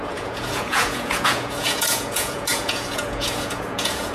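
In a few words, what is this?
bicycle cable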